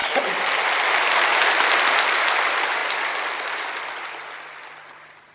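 A large audience applauding. The applause builds for about two seconds, then fades away and is gone by the end.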